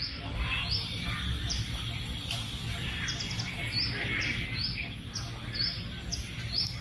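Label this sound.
bird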